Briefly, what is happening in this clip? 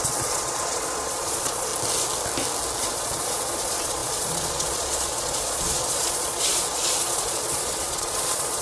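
Cooked rice sizzling in oil in a nonstick pan as a silicone spatula stirs and tosses it through the fried garlic tempering, a steady crackling hiss with light scraping ticks from the spatula.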